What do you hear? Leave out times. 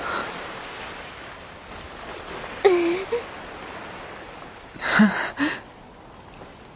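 Soft sea waves washing on a shore.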